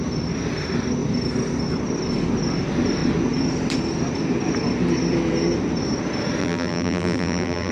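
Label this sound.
insect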